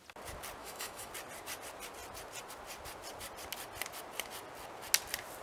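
A dead branch being worked by hand: a steady rasping scrape with many small sharp cracks of dry wood, starting suddenly just under half a second in, with the loudest crack about four and a half seconds in.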